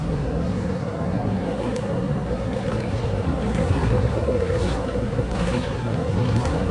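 A steady motor hum holding one constant tone over a low rumble, with a few faint ticks or splashes over it.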